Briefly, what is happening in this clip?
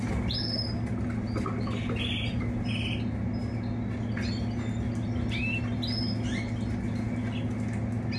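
Canaries in wire cages giving many short chirps and calls, with scattered sharp clicks and knocks, over a steady low hum.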